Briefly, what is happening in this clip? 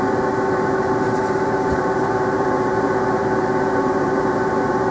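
A few faint clicks of small parts being handled.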